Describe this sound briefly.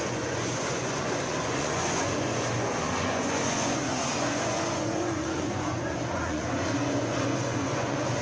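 Dirt late model race cars running laps around a dirt oval. Several engines blend into one loud, continuous noise that rises and falls in pitch as the cars pass.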